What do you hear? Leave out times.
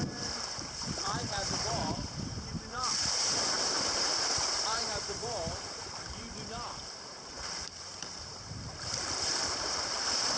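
Small waves breaking and washing over a pebble shore, with wind buffeting the microphone.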